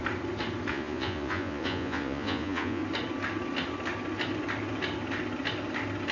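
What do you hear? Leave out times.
Traditional stone flour mill grinding wheat: a steady low rumble from the turning millstones.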